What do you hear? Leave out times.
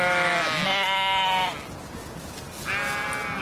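Zwartbles ewes and lambs bleating as they crowd through a gate.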